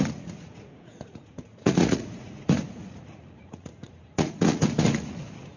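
Aerial firework shells bursting overhead: a bang shortly after the start, two more around one and a half and two and a half seconds in, then a quick run of four near the end, each trailing off into a rumbling echo.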